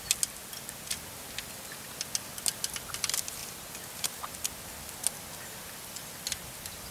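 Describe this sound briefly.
Red-legged partridges close by a caged decoy partridge: scattered short, sharp ticks and clicks over a steady low background.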